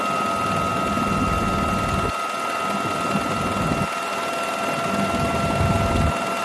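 Steady high whine of helicopter turbine engines, with a low rumble underneath that cuts in and out several times.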